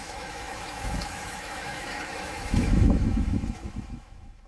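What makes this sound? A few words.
bicycles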